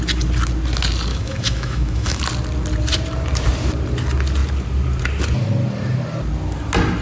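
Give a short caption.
Slime being squeezed, kneaded and stretched by hand, giving a run of sticky crackles and small popping clicks as trapped air is squeezed out.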